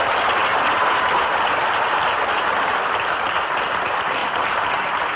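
Television studio audience applauding steadily after a comedian's introduction, easing off slightly near the end.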